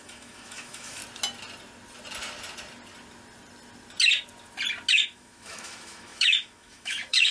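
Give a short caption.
Pet budgerigars (budgies) chirping: about a dozen short, sharp calls, often in twos and threes.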